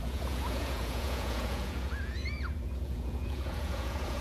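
Small waves breaking and washing up on a sandy beach, the wash swelling about half a second in, over a steady low wind rumble on the microphone. A short high chirping call sounds near the middle.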